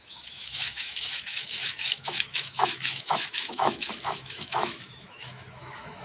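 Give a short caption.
Stone roller grinding split red lentils on a flat stone slab.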